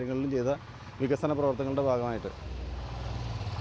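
A man speaking briefly, then from about halfway a motor vehicle's engine sets in close by, a low rumble with a fast, even pulse that grows louder.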